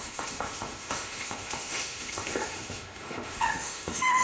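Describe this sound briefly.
Marker pens scribbling fast on paper: a quick run of short strokes.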